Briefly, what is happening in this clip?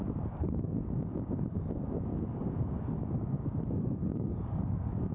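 Steady low outdoor rumble.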